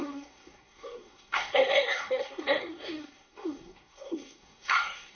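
People laughing in repeated bursts, with short falling squeals between them. The loudest bursts come about one and a half seconds in and again about four and a half seconds in.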